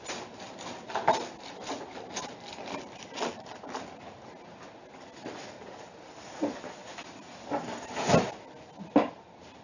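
Irregular rustling and knocking of shopping bags and boxed goods being handled and moved while a car is unloaded, with the loudest knock about eight seconds in.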